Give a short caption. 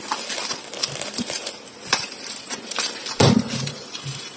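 Soft, uneven rustling, crinkling and tapping of hands fitted with rolled-paper cone fingertips handling small plastic toys and a plush bag.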